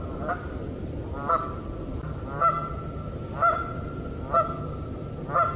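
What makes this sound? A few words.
goose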